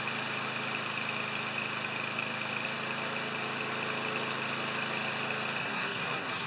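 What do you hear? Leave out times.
Single-cylinder Kohler engine on a Craftsman push mower, just fired up with its automatic choke closed.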